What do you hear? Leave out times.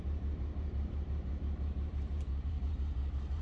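Caterpillar C7 inline-six diesel engine of a Freightliner FL70 box truck idling, a steady low rumble with an even pulse, with a few light clicks over it.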